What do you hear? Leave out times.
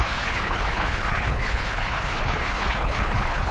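A vehicle engine running steadily, with a constant hiss over it.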